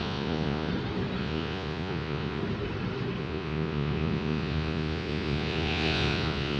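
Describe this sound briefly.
Moving vehicle heard from aboard.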